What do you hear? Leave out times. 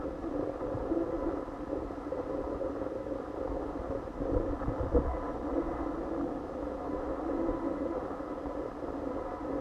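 Steady low background hum, with a few dull thumps.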